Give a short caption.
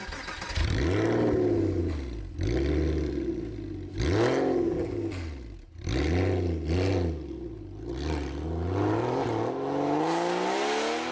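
Porsche 986 Boxster flat-six through a SCART sport exhaust.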